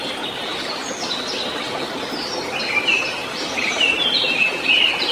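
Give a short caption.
Birds chirping and trilling in many short calls over the steady rush of flowing water.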